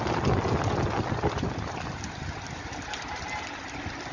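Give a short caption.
Heavy monsoon rain.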